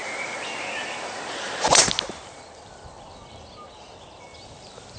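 A golf tee shot: a club head striking the ball in one sharp crack about two seconds in, followed by a few fainter clicks.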